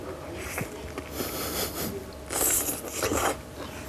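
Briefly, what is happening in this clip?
A man eating a chunbing wrap, thin wheat pancakes rolled around stir-fried fillings: a few short bites and bouts of chewing.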